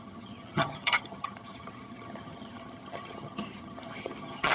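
Metal latch on a wooden gate being worked and clicking shut: two sharp clicks about half a second in, then a louder brief knock near the end. A faint steady hum lies underneath.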